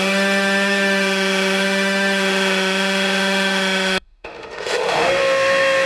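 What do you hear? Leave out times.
Sharp Twin Energy vacuum cleaner motor starting with a rising whine and running at a steady high whine.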